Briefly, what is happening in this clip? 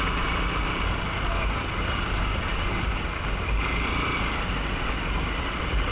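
Motorbike running steadily at riding speed, heard from a camera mounted on the bike, with a low, uneven wind rumble on the microphone.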